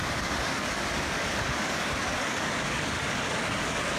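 Waterfall pouring over a wide rock ledge into a pool: a steady, even rush of falling water.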